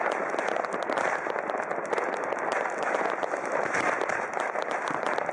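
Fireworks and firecrackers going off in dense, overlapping crackles and bangs, an unbroken barrage of many explosions with no pauses.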